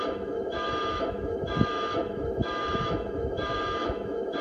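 Sound unit of a 5-inch gauge battery-electric model Class 66 diesel locomotive playing a buzzing warning tone that pulses about once a second, over a steady lower drone from the recorded engine sound.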